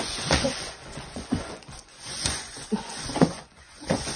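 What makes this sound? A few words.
call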